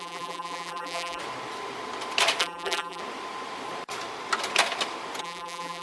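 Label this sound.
projector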